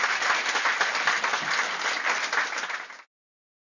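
Audience applauding in an auditorium, a dense steady clapping that cuts off suddenly about three seconds in.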